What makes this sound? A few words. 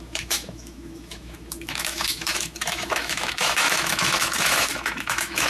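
plastic packaging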